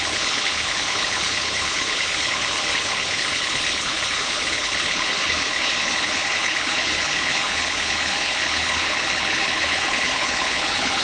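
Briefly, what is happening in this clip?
Band saw mill running steadily while sawing hard small-leaf acacia wood. The steady machine noise holds an even high ringing tone throughout.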